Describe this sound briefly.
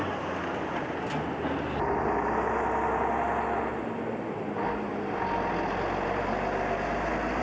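Heavy diesel logging trucks, loaded with logs, driving past one after another: steady engine note with tyre and road noise. The sound changes abruptly a few times as it switches from one truck to the next.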